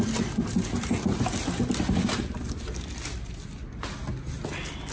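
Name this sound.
plastic wrap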